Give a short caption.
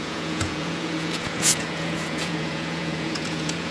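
Handling clicks and knocks from an Olympus Tough TG-5 compact camera being turned over in the hand.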